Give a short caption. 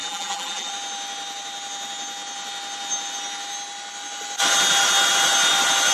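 CH-47 Chinook helicopter heard from inside the cabin: steady turbine and transmission whine with several fixed tones over a rushing hiss.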